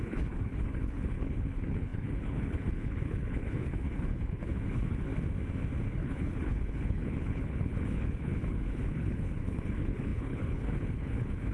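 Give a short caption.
Yamaha Ténéré 250 motorcycle running steadily at highway cruising speed, its engine mixed with wind rushing over the microphone.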